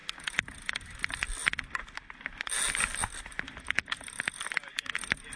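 A boat running through choppy sea: a steady low outboard motor rumble and water washing along the hull, with many sharp, irregular clicks and knocks.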